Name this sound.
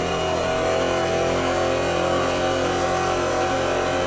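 engine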